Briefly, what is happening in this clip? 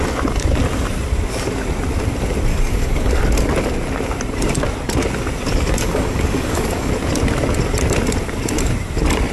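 Mountain bike rolling fast down a rough dirt and stone singletrack: tyre noise over the ground, with the bike rattling and knocking over bumps and wind on the microphone.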